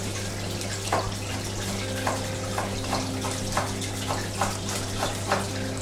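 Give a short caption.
Aquarium water circulating.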